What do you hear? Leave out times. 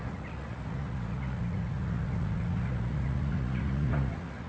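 A low, steady engine drone.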